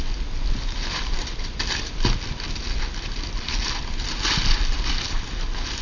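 Clear plastic bag crinkling and rustling in irregular bursts as it is pulled open and peeled back from a headlight assembly.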